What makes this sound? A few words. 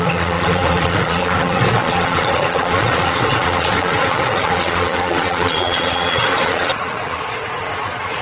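pouring water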